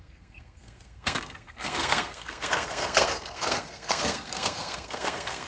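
A nylon cast net and a woven plastic sack being handled as fish are picked out of the net. Irregular rustling and scuffing starts about a second in.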